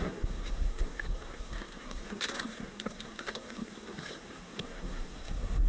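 Footsteps and trekking pole tips clicking on stones of a rocky mountain path, irregular taps throughout. Wind buffets the action camera's microphone, swelling to a low rumble near the end.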